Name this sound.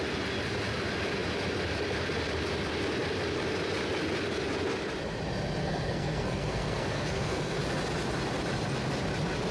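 freight train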